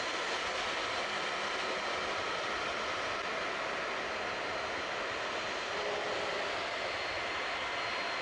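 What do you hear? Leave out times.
Boeing 767-300ER's jet engines running at low thrust while the airliner taxis.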